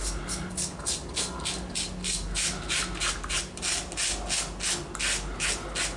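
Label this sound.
safety razor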